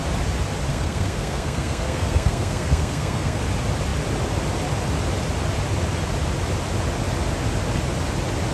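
Steady, even hiss of rain falling, with a couple of soft knocks about two and a half seconds in.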